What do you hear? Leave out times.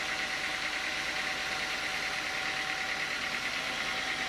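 Machine-driven band sawmill running while its blade cuts lengthwise through a large log: a steady mechanical hum with a high, even tone.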